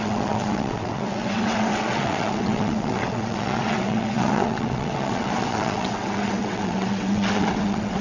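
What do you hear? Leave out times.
Personal watercraft engine running hard and steady, pumping water up the hose to the JetBlade, with a steady drone and the hiss of the water jets.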